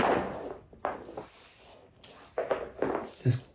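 A few short rustling scuffs of a rubber-jacketed extension cord being pulled taut through the hands and dragged over the floor to straighten its twists. The loudest comes just under half a second in.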